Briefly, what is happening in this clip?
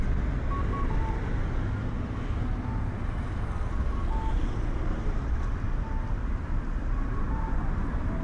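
Street traffic at a town intersection: cars and a scooter passing over a steady background.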